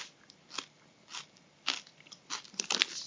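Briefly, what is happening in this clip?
A man chewing a mouthful of fresh parsley sprigs.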